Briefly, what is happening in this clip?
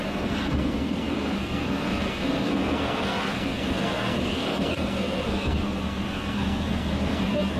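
A high-velocity pet dryer blowing air through its ribbed hose onto a wet toy poodle's coat, running steadily with a constant low hum.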